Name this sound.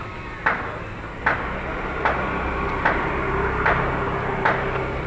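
ticking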